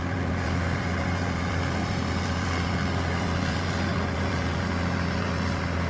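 Bruce SGV-300 hydraulic vibratory hammer running on a steel sheet pile as it drives it in: a loud, steady low hum that holds the same pitch throughout.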